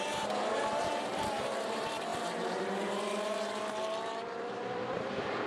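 A pack of Ferrari 458 Challenge race cars, each with a 4.5-litre V8, accelerating out of a chicane. Many engine notes overlap, rising in pitch over the last few seconds as the cars pull away.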